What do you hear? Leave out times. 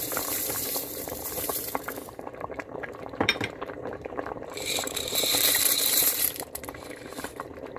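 Lentil and tamarind soup bubbling at a boil in a stainless steel pot, with many small pops and clicks.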